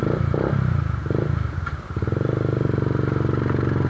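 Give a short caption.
Italika 170Z motorcycle's single-cylinder engine.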